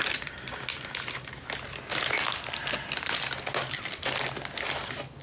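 Packaging being opened and handled: irregular crinkling and rustling with small clicks as a boxed Harley-Davidson axle cover assembly kit is unpacked and its parts are taken out.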